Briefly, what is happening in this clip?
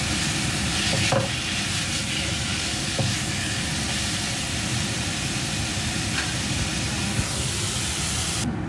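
Chicken drumsticks sizzling in a frying pan, with a few clicks and knocks of chopsticks against the pan as the pieces are turned.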